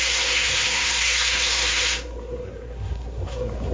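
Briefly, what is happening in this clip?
M7 railcar's stainless-steel toilet flushing.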